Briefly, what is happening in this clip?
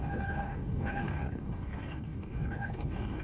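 Bicycle rolling over a rocky trail: a low rumble of tyres and wind on the action-camera microphone.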